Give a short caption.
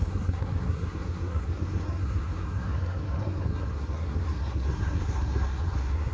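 Steady low rumble of a moving passenger train heard from inside the car.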